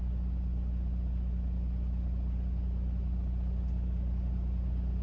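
Truck engine running with a steady low drone that does not change in pitch or level.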